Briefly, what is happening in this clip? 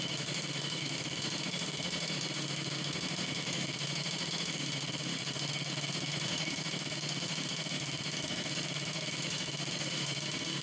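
Maruyama BCS32M 32cc two-stroke brush cutter engine revving.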